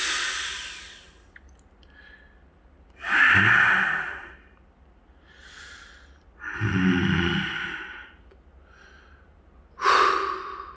Sound effects > Human sounds and actions
Male annoyance impatience sigh